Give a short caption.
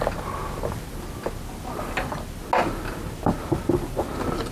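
Small clicks and taps of hands working wires, a soldering iron and parts on a hardboard tray during soldering.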